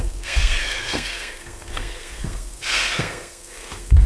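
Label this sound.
breathing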